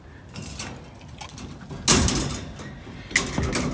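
Wire dog crate's metal door being handled: a string of metal rattles and clicks, with the loudest clank about halfway through and another cluster near the end.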